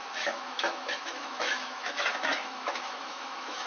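Irregular rustling and scraping of packaging as a plastic-wrapped mini washing machine is handled on its foam base: a dozen or so short scuffs through the first three seconds over a steady hiss, then quieter.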